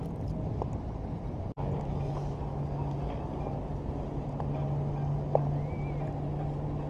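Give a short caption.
Water lapping and sloshing close by, with a steady low motor hum underneath and a few small clicks.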